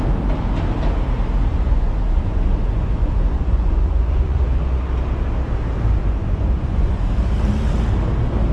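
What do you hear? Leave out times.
Steady road noise of a car driving.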